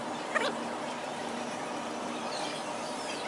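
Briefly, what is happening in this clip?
Steady big-box store room tone.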